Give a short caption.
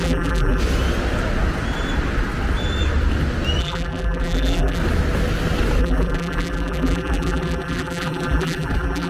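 Steady city traffic noise: a continuous low rumble and hiss of passing vehicles.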